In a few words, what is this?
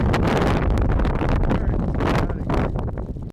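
wind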